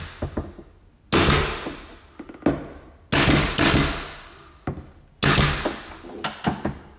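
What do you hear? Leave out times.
Porter-Cable nail gun firing nails into a crown molding miter joint.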